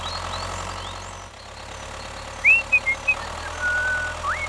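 A tractor engine running steadily, dipping briefly about one and a half seconds in. A few short high chirps come in over it in the second half.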